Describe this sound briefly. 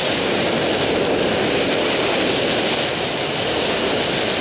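Wind rushing over a helmet camera's microphone mixed with skis hissing and scraping on the snow during a fast downhill run.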